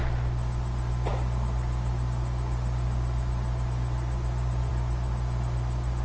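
Steady low electrical hum with hiss. A brief burst of noise comes near the start, and a faint click about a second later.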